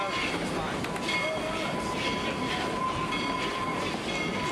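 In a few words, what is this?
steam train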